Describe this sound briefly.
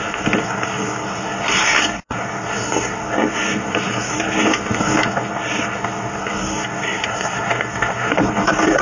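Sewer inspection camera's push cable being reeled back by hand.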